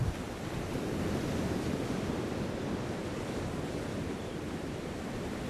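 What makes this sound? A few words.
ambience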